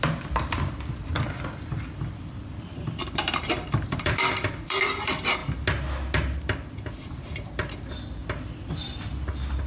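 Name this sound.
pot and utensil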